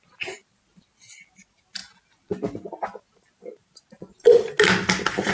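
A person pausing to drink: faint small clicks and soft swallowing sounds. About four and a half seconds in comes a sharp knock as the drink is set down, followed by a second or so of rattling and handling noise.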